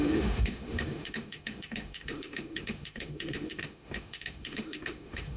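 A knock just under half a second in, then a quick run of light, sharp metal clicks, about five a second, as the thumbscrews and fittings of a Stanley No. 55 combination plane are worked by hand.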